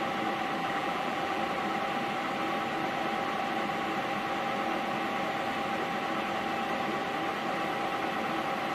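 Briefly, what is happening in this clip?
Mondial Gallic 16 geared-head metal lathe running with its spindle turning a metal shaft under cut: a steady whine from the drive over a steady running noise.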